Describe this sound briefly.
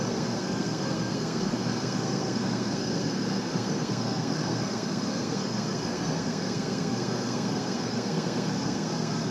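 Steady hiss with a faint electrical hum and no distinct events: background room tone and recording noise.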